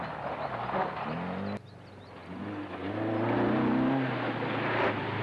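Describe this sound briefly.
Rally car engines revving hard through gravel-stage corners.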